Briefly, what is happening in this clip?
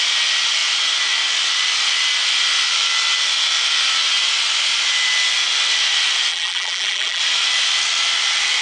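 Electric sheep shears running with a steady high whine as they cut through a ram's fleece.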